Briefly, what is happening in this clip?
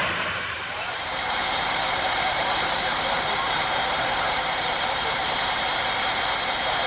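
Shay geared steam locomotive hissing steam while standing, with four short louder puffs spread through the first two-thirds.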